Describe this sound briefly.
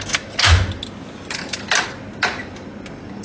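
Key turning in the lock of a small steel in-room safe and the safe door being opened: a string of metallic clicks and clanks.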